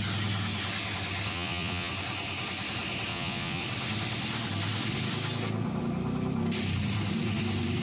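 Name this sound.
spray gun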